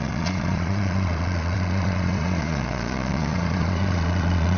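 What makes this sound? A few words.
lawn tractor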